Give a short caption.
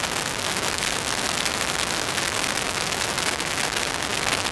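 Steady rush of wind and road noise on the in-car microphone of an open MK Indy R kit car at track speed. Under it, the Kawasaki ZX-10R inline-four engine is heard only faintly.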